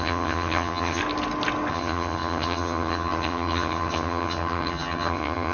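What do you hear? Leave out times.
Battered sage leaves deep-frying in hot oil: a steady sizzle full of small crackles and pops, over a steady electric hum.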